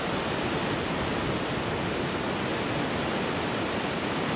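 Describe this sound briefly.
Waterfall cascading over many tiers of rock, the water rushing steadily and loudly.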